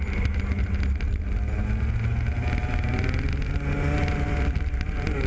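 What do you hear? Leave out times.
Rotax Junior Max 125cc two-stroke kart engine at racing speed. Its pitch climbs steadily along the straights and drops sharply several times as the driver lifts for corners, over a steady low rumble.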